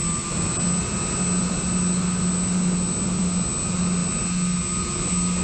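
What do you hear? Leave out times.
Electric motors and propellers of a radio-controlled model plane in flight, heard from its onboard camera with wind rushing past: a steady propeller drone that steps up and down in pitch a few times, over a faint high whine.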